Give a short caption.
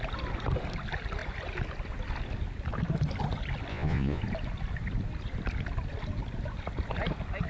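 Swimming-pool water splashing and lapping against a camera held at the surface as a toddler paddles in arm-band floats.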